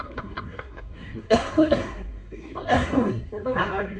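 A group of people laughing together, with a quick run of short laugh pulses at first and two loud, breathy outbursts about one and a half seconds in and around three seconds in.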